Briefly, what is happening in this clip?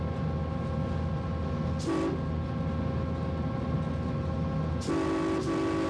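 EMD E8 diesel locomotive under way, heard from the cab: a steady engine drone and rail rumble under air-horn blasts.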